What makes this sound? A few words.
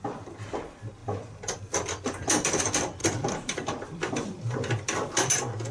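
mechanism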